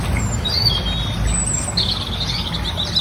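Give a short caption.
Aviary finches and canaries chirping and calling over one another, with short high chirps, trills and a quick ticking series.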